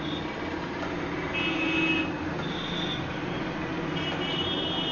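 Cut okra sizzling in hot oil as it is stirred in a pan with a silicone spatula, with four short high-pitched toots over a steady background.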